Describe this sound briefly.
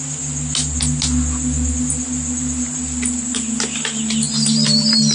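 Forest ambience.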